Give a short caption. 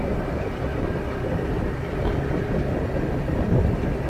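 Motorcycle cruising at about 50 km/h: steady engine and road noise mixed with wind rushing over the microphone.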